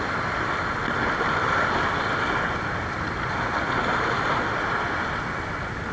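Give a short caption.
Small waves breaking among rocks and washing up the sand at the water's edge.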